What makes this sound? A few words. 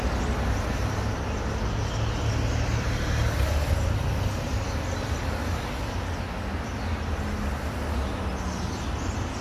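street traffic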